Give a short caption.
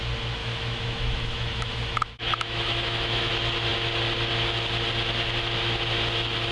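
Hydraulic pump unit running steadily, driving the cylinder that pulls on a subsea swing bolt clamp in a pull test. It is a constant hum with a steady whine and hiss, broken by a few short gaps.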